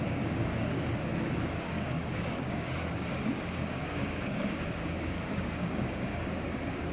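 A motor boat's engine running steadily as the boat passes close by, with wind blowing on the microphone and the sound of water.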